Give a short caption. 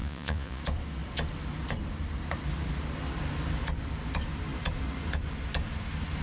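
Heavy meat cleaver chopping roast duck on a thick wooden chopping block.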